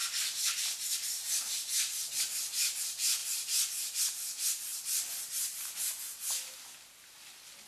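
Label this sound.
scrubbing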